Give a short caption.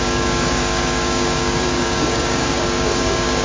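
Steady electrical mains hum with hiss, a buzz of several held tones that does not change. Faint voices murmur briefly now and then.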